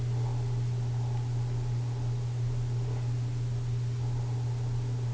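A steady low hum with nothing else over it: background room noise.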